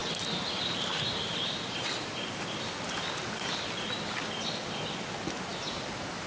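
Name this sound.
outdoor ambience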